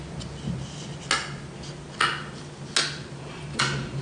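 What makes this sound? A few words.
slime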